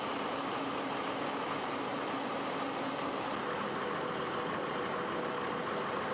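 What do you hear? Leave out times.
Heavy engine running steadily, in several stretches that change abruptly.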